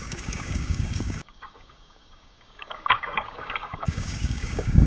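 Water splashing and sloshing against the action camera's housing as a hooked trout is brought alongside the boat. About a second and a half in the sound turns muffled for a couple of seconds as the camera dips into the water, with a few splashes, then opens up again. There is a loud knock near the end.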